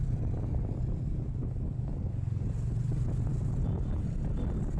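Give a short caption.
Motorcycle riding in traffic, heard from the bike itself.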